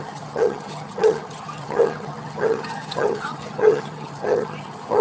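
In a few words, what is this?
dog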